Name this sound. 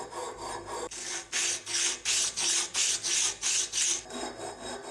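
hand tool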